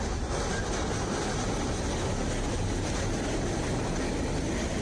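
Damaged freight wagons, covered hoppers and open gondolas, rolling past close by with a very loud, steady rumbling and rattling racket from their defective running gear.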